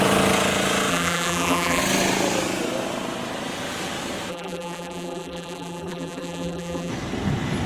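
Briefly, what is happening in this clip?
Steady engine and road noise heard from inside a moving vehicle driving in rain.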